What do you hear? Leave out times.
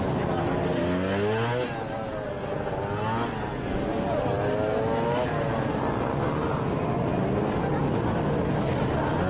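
Honda NSR250R's two-stroke V-twin revved up and down repeatedly through tight turns.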